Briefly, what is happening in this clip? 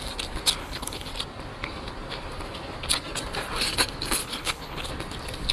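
Braised meat on the bone being pulled apart by hands in plastic gloves: wet tearing and squelching, glove crinkling and close-up chewing, heard as irregular short clicks and smacks.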